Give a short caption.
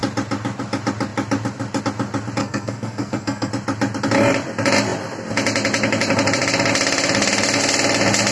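Suzuki Tornado 110 cc single-cylinder two-stroke engine running, first at a low idle with a regular pulsing beat.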